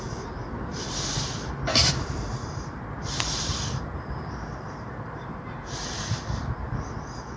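A man breathing hard close to the microphone, three breaths about two to three seconds apart, as if catching his breath after exertion, over a low steady rumble. A sharp click about one and a half seconds in.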